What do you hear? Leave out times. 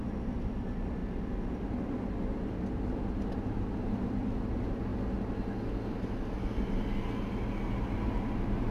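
Car cabin noise while cruising at motorway speed: a steady rumble of tyres and engine.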